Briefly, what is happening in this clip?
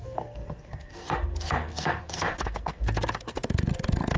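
Kitchen knife chopping garlic cloves on a wooden cutting board.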